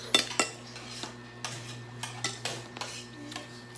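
Spoon and utensils clinking against glass bowls and dishes during a meal: scattered sharp clinks, the loudest right at the start and a few more in the first second, over a steady low hum.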